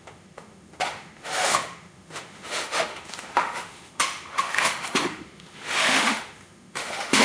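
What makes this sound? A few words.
tin toy car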